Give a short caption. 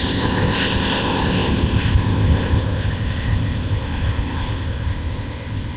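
Twin-engine jet airliner's engines at takeoff power during the takeoff roll.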